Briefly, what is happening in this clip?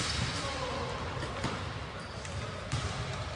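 Indoor soccer play on a hard gym floor: a ball being kicked and bouncing, with several sharp thuds, among faint shouts of players in a large hall.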